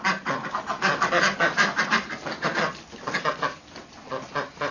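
Domestic ducks quacking, many short calls in quick succession overlapping one another; the calling thins out a little after about three seconds.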